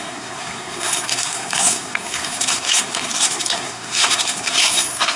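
Shoelaces being loosened and pulled on a pair of running shoes: faint, irregular rustles and small flicks of lace against the shoe fabric.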